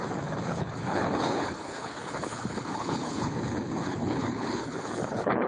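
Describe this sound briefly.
Wind rushing over the microphone at downhill speed, mixed with the steady hiss and scrape of sliding on packed, groomed snow.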